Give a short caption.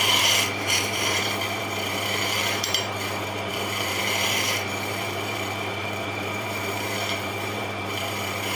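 Turning chisel cutting a spinning wooden spindle on a wood lathe: a continuous scraping hiss of shavings over the lathe's steady motor hum.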